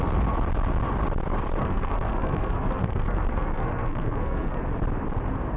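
Motorcycle on the move, its engine running under a loud, steady rush of wind on the microphone.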